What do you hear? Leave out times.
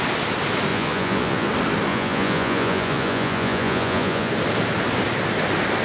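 Ocean surf breaking, a steady, even wash of noise with no single wave crash standing out.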